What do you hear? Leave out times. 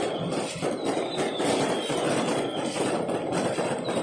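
Fireworks and firecrackers going off without a break: dense crackling and sharp bangs.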